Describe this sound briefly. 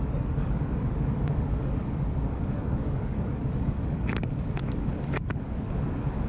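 A Bombardier Variotram low-floor tram running on street track, heard from inside the passenger cabin.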